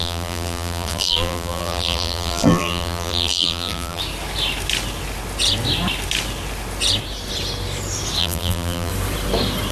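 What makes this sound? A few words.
cow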